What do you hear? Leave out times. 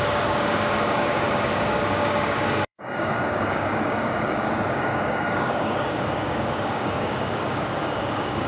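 Steady mechanical drone of a running belt conveyor plant.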